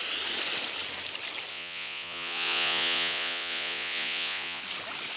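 Small sea waves breaking and washing up over a sandy shore at the water's edge, a steady rush of surf.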